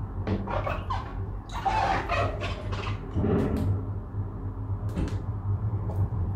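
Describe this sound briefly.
Handling sounds of a wet phone being taken out of a jug of water and held.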